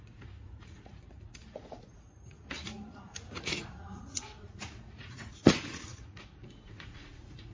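Diagonal side cutters snipping and nicking the plastic jacket of a coaxial cable: a run of small sharp clicks and snips with rustling handling, and one loud snap about three quarters of the way through, as the jacket is cut and pulled back from the braided shield.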